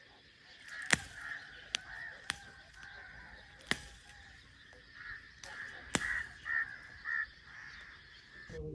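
Sharp snaps and rustling of a flowering desert shrub's twigs as its flowers are plucked by hand, about five distinct snaps spread through the clip. Birds call in the background throughout, with two louder calls near the end.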